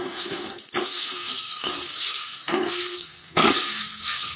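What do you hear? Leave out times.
Hot oil and masala sizzling in a metal pan as water goes in and the curry is stirred.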